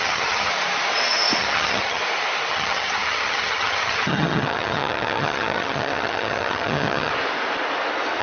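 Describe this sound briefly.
Steady background hiss, with a few faint, soft knocks of a knife cutting through a block of paneer onto a wooden cutting board.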